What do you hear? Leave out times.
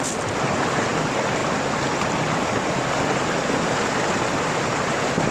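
Stream water running steadily.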